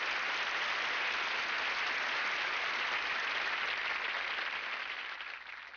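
Studio audience applauding steadily, then fading out over the last couple of seconds.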